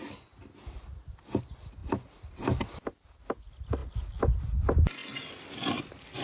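Large chef's knife chopping kiwi on a wooden cutting board: about seven sharp knocks of the blade on the board, roughly half a second apart, the loudest a little before the middle. A softer rustling hiss takes over for the last two seconds.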